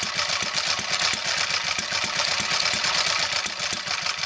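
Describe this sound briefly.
1930s J.A.P. 500cc single-cylinder four-stroke stationary engine running with a rapid, rough firing beat that sounds more like a two-stroke, a sign of poor running that the owner means to cure with carburettor work.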